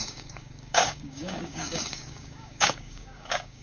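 Long-handled shovel scraping and biting into dry, stony earth and gravel: several sharp scrapes about a second apart, the loudest near three seconds in.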